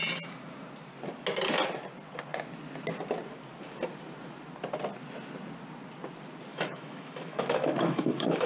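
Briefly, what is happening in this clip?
Metal computer parts and hand tools clinking and clattering on a workbench in scattered, irregular bursts as a desktop computer is taken apart and its motherboard lifted out of the steel case.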